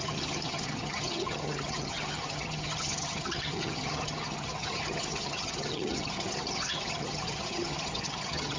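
Water trickling and splashing steadily down a small stone stream cascade into a garden pond.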